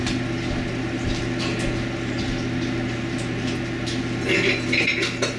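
Steady low electrical-sounding hum in a small room, with a few brief louder sounds about four and a half seconds in.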